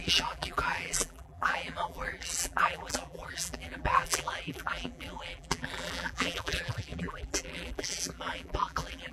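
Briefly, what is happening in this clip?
Whispering close to a fluffy-covered microphone, in the manner of an ASMR clip, broken up by frequent short clicks.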